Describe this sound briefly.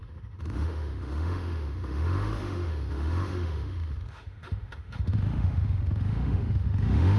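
Bajaj Pulsar 220F's single-cylinder engine being revved again and again through its side-mounted exhaust, the pitch rising and falling with each blip of the throttle.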